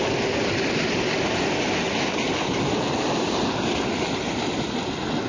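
A boat's new V8 engine running steadily in gear, its propeller churning the water into a rushing wash at the stern. The level eases a little near the end.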